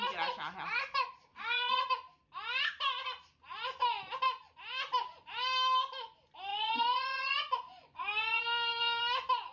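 A toddler's high-pitched, wavering vocalizing: a string of drawn-out cries about one a second, the last two held longer.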